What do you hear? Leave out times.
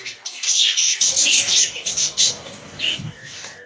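A flock of budgerigars chirping and chattering continuously, many short high calls overlapping, with brief squawks.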